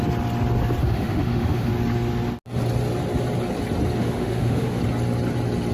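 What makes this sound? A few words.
outboard motor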